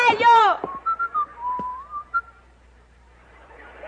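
A man whistling a short wavering tune for about a second and a half, with a single light knock partway through. Just before the whistling, a falling vocal cry is heard.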